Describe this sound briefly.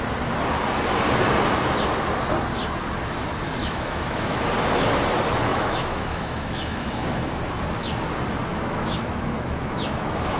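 Sea waves washing ashore.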